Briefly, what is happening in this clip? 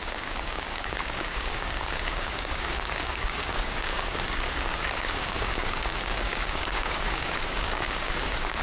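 Steady rain falling on leafy trees: an even hiss studded with many small, sharp drop hits.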